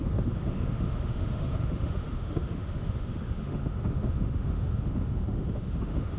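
Wind buffeting the microphone of a camera on an open paramotor trike in flight: a loud, ragged low rumble, with a faint steady hum underneath.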